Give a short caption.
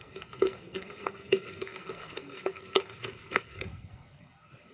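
A bucket of blended tomato and shallot mash being swirled by hand on wooden planks: a dozen or so scattered knocks and clicks.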